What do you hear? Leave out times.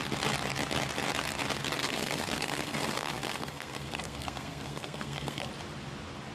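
Heavy rain falling steadily.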